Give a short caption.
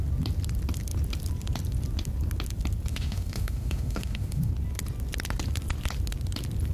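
A ball of sticky mashed-potato mixture being squeezed and shaped by hand, giving many small wet clicks and crackles.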